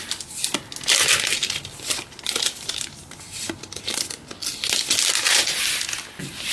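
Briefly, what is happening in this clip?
Trading-card booster pack wrappers being torn open and crinkled by hand, in a series of short, irregular rustling bursts.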